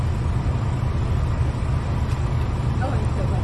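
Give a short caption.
Steady low outdoor rumble picked up by a phone microphone, with faint voices now and then.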